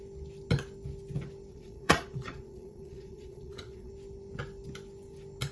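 Metal spoon stirring a wet rice-and-herb stuffing in a bowl, with irregular clinks and scrapes of the spoon against the bowl, the loudest a little past one and a half seconds in. A faint steady hum lies underneath.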